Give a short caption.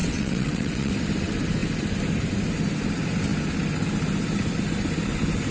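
A steady low hum of a running motor, unchanging throughout.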